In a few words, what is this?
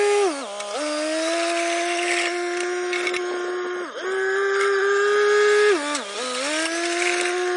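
tractor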